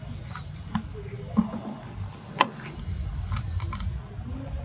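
Short high-pitched animal squeaks: one about half a second in and several in quick succession near the end, with a single sharp click or snap in the middle as the loudest sound, over faint rustling.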